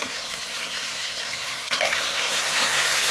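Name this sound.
deep frying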